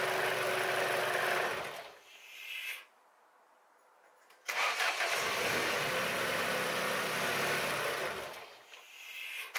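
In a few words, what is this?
car engine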